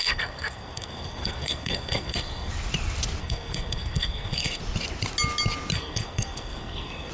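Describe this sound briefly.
A metal fork clicking and scraping against a plastic mixing bowl and a small glass jar as anchovies are lifted out and mashed with capers.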